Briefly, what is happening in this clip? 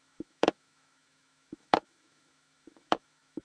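Clear acrylic stamp block clacking down again and again onto the ink pad and onto card on a wooden table.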